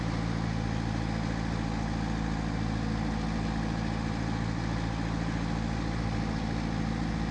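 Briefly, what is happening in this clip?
Car engine fitted as the inboard motor of a wooden jukung boat, running steadily at constant speed while the boat is under way. It gives an even low drone with no change in pitch.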